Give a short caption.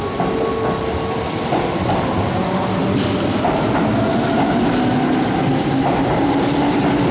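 Keihan 2600-series electric train pulling away from a station stop and accelerating past: its traction motors give a whine that climbs steadily in pitch over rolling wheel-on-rail noise.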